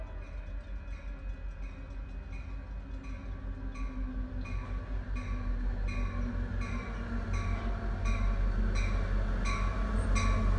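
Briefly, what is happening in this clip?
Horn of an approaching Coaster F40PHM2-C diesel locomotive sounding five blasts: a long one, three shorter ones and a final long one.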